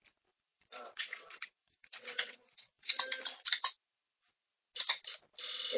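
Computer keyboard typing in short bursts of quick key clicks, separated by pauses. A woman's voice comes in near the end.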